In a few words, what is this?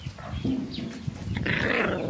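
animal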